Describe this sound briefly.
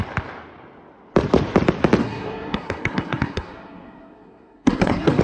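Magic V consumer firework from Engelsrud Fyrverkeri going off in about eight volleys.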